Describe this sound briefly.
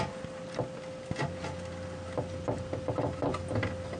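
Irregular small clicks and taps of a screwdriver working the screw terminals of a metal-cased switching power supply while the wires of an AC power cord are fastened in, over a faint steady hum.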